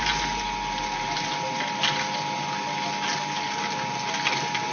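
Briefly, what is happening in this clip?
Twin-shaft shredder running with a steady whine, its blades crunching and crackling through a head of cauliflower.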